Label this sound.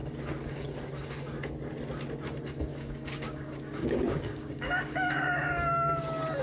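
rooster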